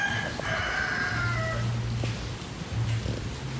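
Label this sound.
rooster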